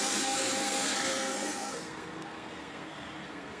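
Steady mechanical whir of running lab equipment, with a faint steady whine in it; it drops to a quieter level about halfway through.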